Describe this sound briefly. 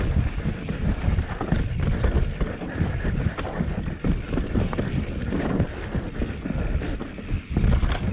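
Mountain bike riding fast down a dirt singletrack: wind buffeting the microphone over the rumble of tyres on dirt, with frequent knocks and rattles from the bike over bumps.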